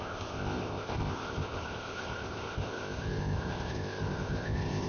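Electric moped under way: a steady high whine from the electric motor that rises slightly in pitch about four seconds in as it picks up speed, over the rumble of wind buffeting the microphone.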